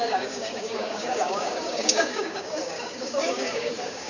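Indistinct chatter of many students talking among themselves at once, with no single voice standing out.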